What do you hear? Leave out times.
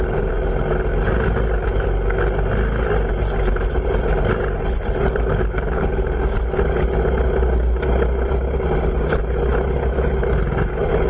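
Off-road motorcycle engine running steadily under way, with the rattle and noise of the ride over rough ground.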